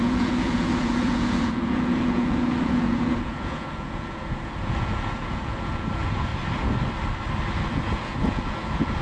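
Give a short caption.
A heavy engine running steadily, with a low rumble throughout.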